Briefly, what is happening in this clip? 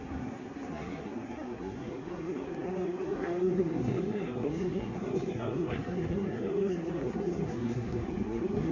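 Seoul Subway Line 2 train running between stations, heard from inside the car: a steady rumble of running noise with a humming tone.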